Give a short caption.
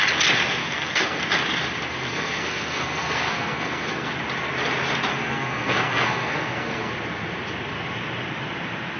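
Demolition excavator's diesel engine running steadily.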